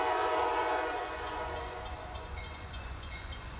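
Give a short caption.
Approaching diesel freight locomotive sounding its multi-note horn in the long-long-short-long pattern that signals a grade crossing. A low rumble of engine and wheels grows steadily louder underneath.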